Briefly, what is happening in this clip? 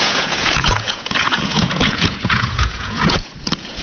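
Irregular rustling and clicking of a tree climber moving on his rope and lanyard among the branches, with a few sharper knocks.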